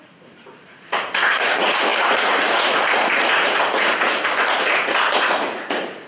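Audience clapping, starting about half a second in and dying away near the end.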